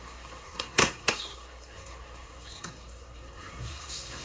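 A few sharp clicks and light taps of handling at a kitchen counter, a close pair about a second in and a softer one near three seconds, over a faint steady low hum.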